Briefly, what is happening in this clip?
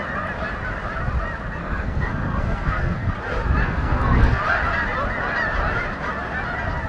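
Dense, continuous clamour of a large flock of birds calling at once, over a low rumble.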